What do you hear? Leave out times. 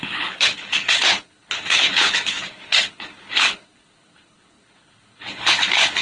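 Plastic 3x3 Rubik's cube being turned rapidly by hand: quick runs of sharp clicks and clacks as the layers snap round.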